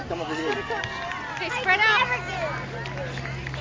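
Voices of young children and adults talking and calling out, with a steady low hum underneath.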